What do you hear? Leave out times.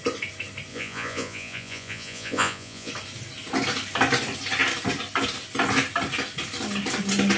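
A utensil repeatedly clacking and scraping against a frying pan on a gas stove as food is turned, over a low sizzle of frying.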